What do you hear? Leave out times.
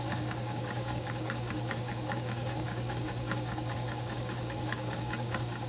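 White 764 sewing machine sewing a medium zigzag stitch.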